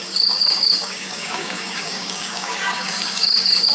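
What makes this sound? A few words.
chirping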